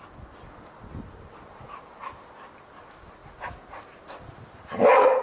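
Golden retriever giving one loud bark near the end.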